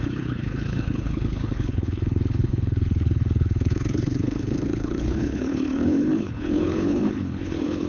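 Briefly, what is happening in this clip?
KTM 350 SX-F's single-cylinder four-stroke engine running hard on a motocross track, its revs rising and falling repeatedly.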